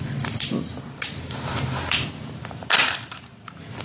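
Kinder Joy egg's foil-wrapped plastic shell being pulled apart into its two halves: a few short crackles and clicks, the loudest about two and a half seconds in.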